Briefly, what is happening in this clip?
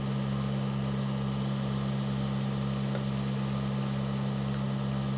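A 21 cm kitchen knife, hand-forged from 52100 steel, chopping cucumber on a wooden cutting board.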